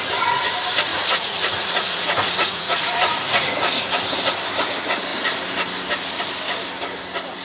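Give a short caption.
GWR 14xx 0-4-2T auto tank steam locomotive pulling away.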